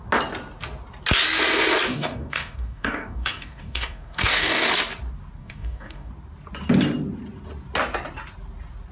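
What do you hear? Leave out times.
Cordless DeWalt 18V driver spinning bolts out of an engine block in short runs.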